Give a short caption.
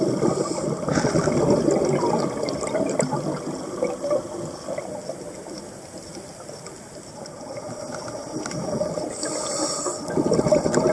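Scuba diver breathing through a regulator underwater. Each breath is a short hiss on the inhale.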